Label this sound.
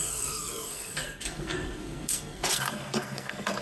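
coil winder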